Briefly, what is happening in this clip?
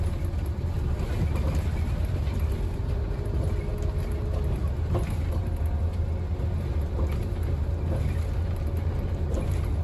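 Scania N230UD double-decker bus heard from inside the cabin as it drives: the rear-mounted five-cylinder diesel runs with a deep rumble, and its note rises and falls as the ZF automatic gearbox works through the gears. Occasional knocks and rattles come from the bus body.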